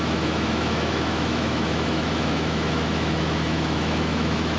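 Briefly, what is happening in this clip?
Aero Boero AB-115's four-cylinder Lycoming engine and propeller running steadily in flight, heard from inside the cabin as a loud, even drone.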